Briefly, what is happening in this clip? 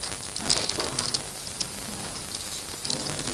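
Computer keyboard keys and mouse clicks tapping at irregular intervals over a steady hiss.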